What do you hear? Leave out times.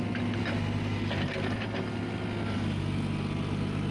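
Doosan DX27z mini excavator's diesel engine running steadily while the machine digs and pushes soil, its note shifting now and then as it takes load. Several sharp knocks are heard during the work.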